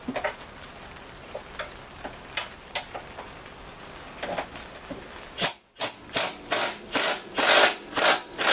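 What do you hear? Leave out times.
Hand ratchet wrench tightening engine mount bolts.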